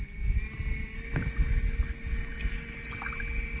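45 lb Minn Kota 12-volt electric trolling motor running with a steady thin whine over a low wash of water and wind. A single brief knock comes about one and a half seconds in.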